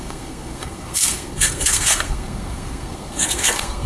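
Felt-tip marker writing on paper: faint, short scratchy strokes in small groups about a second in, around two seconds, and near the end.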